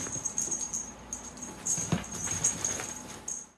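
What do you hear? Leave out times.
A kitten playing with a wand toy on a bed: soft thumps and the rustle of a pile of clothes.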